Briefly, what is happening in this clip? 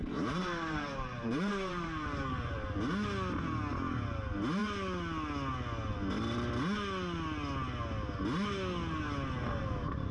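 Dirt bike engine revving hard and easing off over and over.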